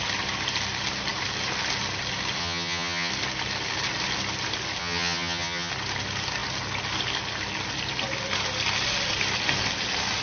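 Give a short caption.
Paneer cubes sizzling steadily as they shallow-fry in hot oil in a nonstick frying pan.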